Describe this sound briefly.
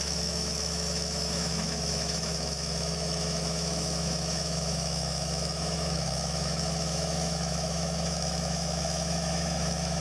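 Cat 299C compact track loader's diesel engine running steadily under load as its Brown Bronto forestry mower head cuts brush. A steady high whine sits over the low engine drone.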